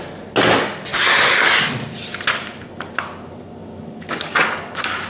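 A single knock on a table about half a second in, then about a second of rustling paper as the printed instruction manual is handled, followed by a few light clicks and taps.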